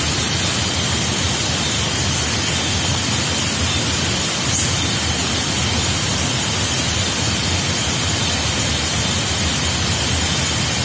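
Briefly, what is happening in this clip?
Steady hiss of rain in tropical forest at night.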